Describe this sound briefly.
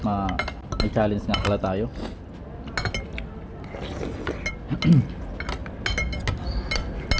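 Metal forks and spoons clinking and scraping against ceramic plates as noodles are eaten, in many short irregular clicks.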